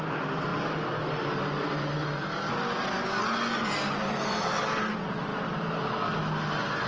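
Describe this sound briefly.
Engines of a pack of banger racing cars running around the track, several at once, rising and falling in pitch as the drivers rev.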